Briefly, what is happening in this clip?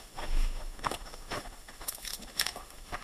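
Close-up eating sounds: biting into and chewing soft chocolate-filled bread with a sticky chocolate coating, made up of many quick wet mouth clicks.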